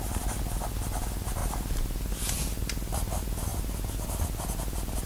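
Ballpoint pen writing on squared notebook paper: faint scratching of the tip as a few words are written by hand.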